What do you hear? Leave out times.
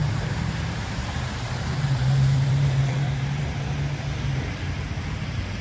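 An engine running steadily nearby with a low hum under a steady hiss.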